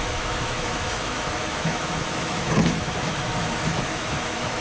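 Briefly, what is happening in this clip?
A steady mechanical whir with a faint hum.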